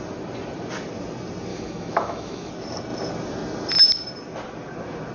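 Steel on the anvil: a light knock about one and a half seconds in, then a louder metallic clang about three and a half seconds in that rings on with a high, clear tone, over a steady background noise.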